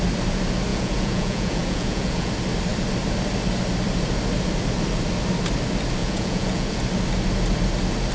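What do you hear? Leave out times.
Car cabin noise while driving.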